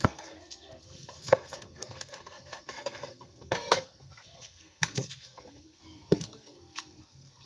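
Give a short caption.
Knife chopping mackerel on a wooden cutting board: a run of sharp knocks.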